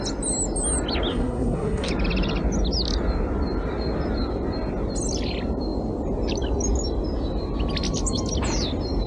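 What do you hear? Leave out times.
European robin singing.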